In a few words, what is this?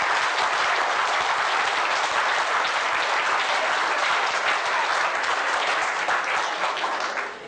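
applause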